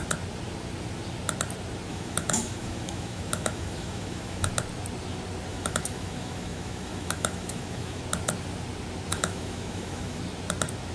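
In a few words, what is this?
computer mouse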